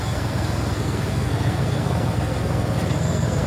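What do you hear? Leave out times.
Steady low outdoor rumble.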